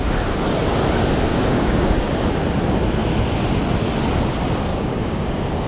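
Ocean surf washing onto a sandy beach, with wind rumbling on the microphone.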